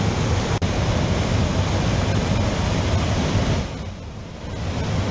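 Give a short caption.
Steady, loud rush of floodwater pouring over the Pochera waterfall, swollen by heavy rain.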